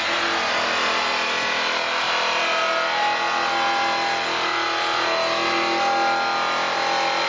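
Small yellow DeWalt cordless grinder fitted with a small abrasive disc, running with a steady high whine and grinding against the aluminium end of a semi truck's diesel tank as the weathered metal is cut back for polishing. The pitch wavers slightly as the disc is pressed on.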